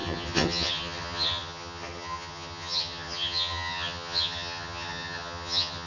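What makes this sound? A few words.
birds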